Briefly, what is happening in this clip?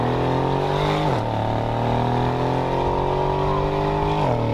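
Mercedes-AMG G63's twin-turbo V8 with a full Quicksilver exhaust, heard from inside the cabin while accelerating hard. The engine note climbs in pitch and falls back at each upshift, over and over.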